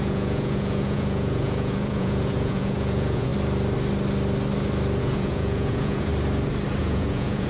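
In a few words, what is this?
lawn tractor engine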